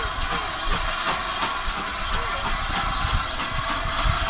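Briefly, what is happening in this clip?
Steam hissing from a GWR 4200-class 2-8-0 tank locomotive, over the low rumble of a slow-moving train, with faint squeals that waver in pitch.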